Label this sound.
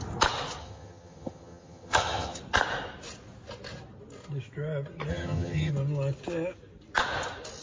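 wood block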